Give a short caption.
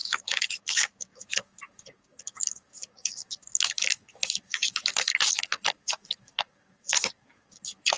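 Wax-paper wrapper of a 1990 Fleer basketball card pack crinkling and tearing as it is peeled open by hand, in a run of short, crisp crackles with brief pauses between them.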